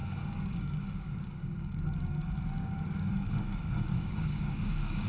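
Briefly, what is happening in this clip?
Lancia Delta HF Integrale Evo rally car's turbocharged four-cylinder engine running hard at speed, heard through a camera mounted on the outside of the car with wind and tyre noise.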